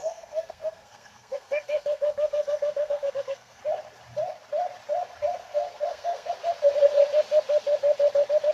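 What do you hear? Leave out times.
White-eared brown dove (alimokon) calling from a cage trap.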